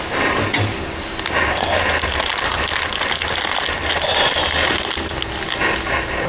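Optimus 123R Svea brass liquid-fuel stove burning with a steady low rumble, with a sharp metal clank about half a second in as a pot is set on it and light ticks after. The tank is overfilled with fuel, so its pressure won't build.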